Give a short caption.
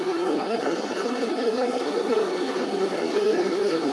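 Steady rushing noise with a faint hum running through it, unchanging and without any distinct events.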